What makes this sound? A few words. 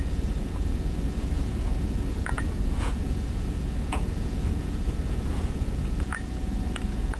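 clicks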